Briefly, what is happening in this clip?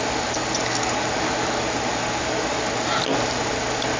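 Low steady room hiss with a faint hum.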